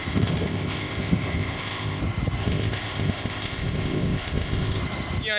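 Motorcycle riding along a road: a rough, uneven rumble of engine and wind on the microphone, with a faint steady whine over it. A man starts speaking near the end.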